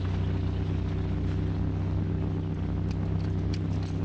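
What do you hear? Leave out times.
Chevrolet Beretta engine running with its muffler removed, a steady low exhaust drone heard from inside the cabin. It sounds like a four-cylinder with a fart-can muffler.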